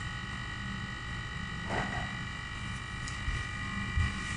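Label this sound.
footsteps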